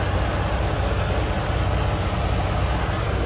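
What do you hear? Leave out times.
A vehicle engine idling steadily, with a low hum under an even hiss.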